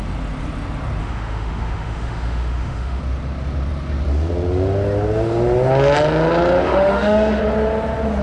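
Road vehicle engine accelerating in street traffic: its pitch climbs steadily from about four and a half seconds in, then drops back near the end, over a steady low traffic rumble.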